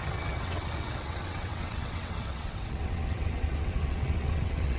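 Bus engine idling: a steady low rumble that gets a little louder about three seconds in.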